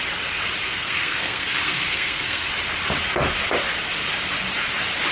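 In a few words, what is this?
room tone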